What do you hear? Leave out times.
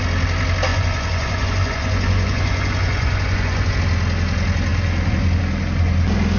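Komatsu D20 bulldozer's diesel engine running steadily with a deep, even drone.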